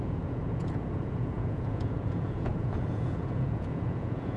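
Car driving on a wet road, heard from inside the cabin: a steady low engine and tyre rumble, with a few faint ticks.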